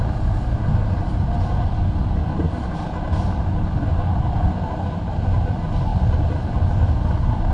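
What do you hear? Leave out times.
Busy warehouse-store ambience: a steady low rumble with a murmur of shoppers and a few faint clicks.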